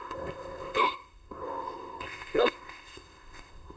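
A man hiccuping twice, about a second in and again about a second and a half later, with quieter breathing sounds between. The hiccups began with a coughing fit.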